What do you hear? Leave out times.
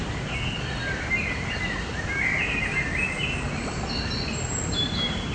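Several songbirds singing and calling, with short chirps and warbled phrases throughout, over steady outdoor background noise.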